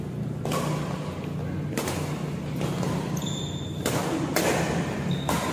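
Badminton rackets striking the shuttlecock during a doubles rally: a series of sharp hits roughly a second apart, echoing in a large hall, over a steady low hum.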